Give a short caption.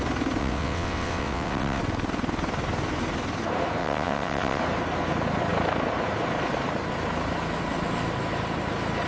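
V-22 Osprey tiltrotor hovering: the dense, steady noise of its rotors and turboshaft engines, with a thin steady whine.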